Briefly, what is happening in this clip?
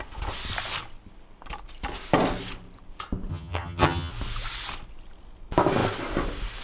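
Stiff push-broom bristles scraping across a wet corrugated steel shipping-container roof in several long hissing strokes, sweeping off meltwater and slush, with footsteps and knocks on the metal.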